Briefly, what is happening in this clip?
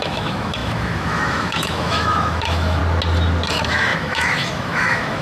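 Sharp irregular clicks and taps of a spoon knocking and scraping thick papaya smoothie out of a mixer jar into a glass jar, with crows cawing now and then.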